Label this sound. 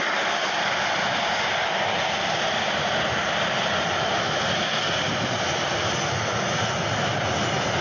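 jet engine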